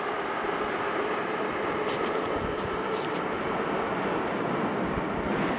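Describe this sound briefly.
Moscow metro train running in the station.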